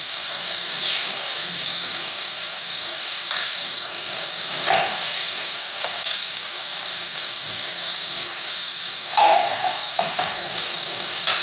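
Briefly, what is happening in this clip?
Sliced onions sizzling steadily in oil in a non-stick pan, with a few sharp knocks of utensils against the pan.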